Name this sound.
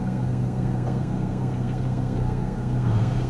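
car wash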